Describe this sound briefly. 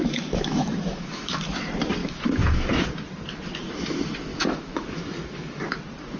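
Footsteps on old, half-rotten wooden floorboards, with scattered faint creaks and knocks at irregular intervals.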